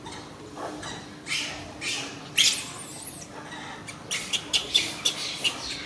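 Young long-tailed macaque giving short, high-pitched squeaks and cries, a few spaced ones and then a quick run of them in the last couple of seconds, begging to nurse.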